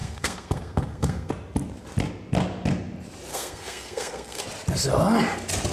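A quick run of light knocks and taps on gypsum-fibre dry-screed floor boards as they are handled at a freshly glued tongue-and-groove joint. The knocks come about three a second for the first three seconds, then grow sparser.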